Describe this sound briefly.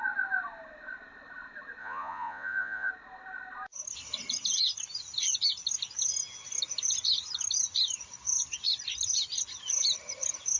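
A flock of baya weavers chattering, a dense, continuous stream of rapid, high chirps from many birds.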